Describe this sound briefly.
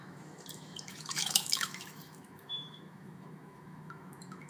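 Water splashing and dripping in a plastic basin as raw chicken pieces are washed by hand and water is scooped over them: scattered small splashes and drips.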